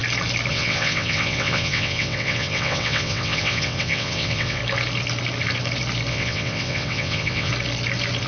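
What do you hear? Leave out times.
Flour-dusted shrimp deep-frying in hot oil in a pot.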